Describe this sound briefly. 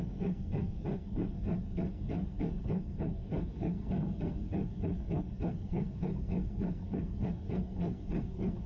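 GWR Grange-class two-cylinder 4-6-0 steam locomotive working under steam, heard from the footplate.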